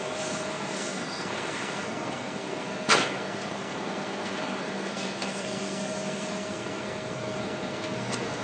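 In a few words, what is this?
factory machinery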